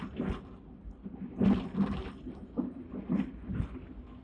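Sixth-generation Hong Kong tram No. 86 running along its track, heard from inside the lower deck: a steady rumble broken by about seven irregular clanks and rattles.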